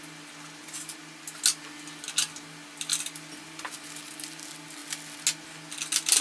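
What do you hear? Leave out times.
Scattered clicks and clinks of metal parts and tools being handled on an aluminium extrusion frame.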